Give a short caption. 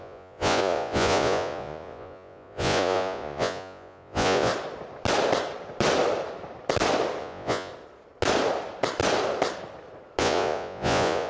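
Allevi 48-shot, 20 mm pressed-shell firework cake ("Salici al tramonto") firing shot after shot.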